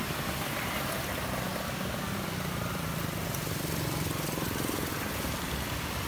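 A motorcycle engine running close by, a steady low hum that shifts a little in pitch through the middle, over general street traffic noise.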